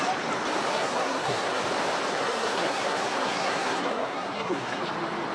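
Steady rush of a shallow river flowing over stones, with a slight change in tone about three and a half seconds in.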